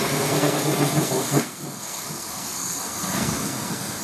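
Antique WWII high-pressure torpedo/dive compressor and its driving engine running. The hum drops sharply about one and a half seconds in, leaving a steady hiss.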